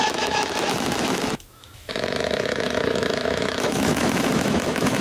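Consumer firework cakes firing whistle-to-thunder shots: steady whistles over rapid cracks and bangs. There is a short break about one and a half seconds in, then a second whistle with dense bangs.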